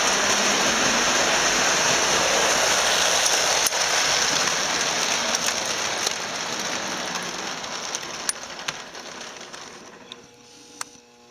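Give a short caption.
Vintage Marx tinplate electric toy train running on three-rail track: a steady, busy whir and clatter of the motor and wheels.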